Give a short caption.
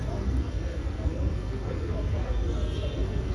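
Steady low rumble of outdoor street and traffic noise, with faint voices in the background.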